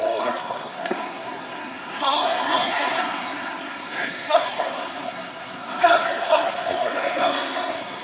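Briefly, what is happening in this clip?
Voices echoing in a large indoor ice rink.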